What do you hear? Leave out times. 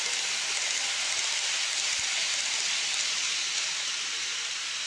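N-scale model of a Keio 9000 series train running on elevated track.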